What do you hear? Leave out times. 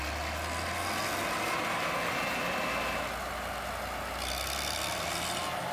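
John Deere WTS combine harvester running, a steady mechanical noise of engine and machinery.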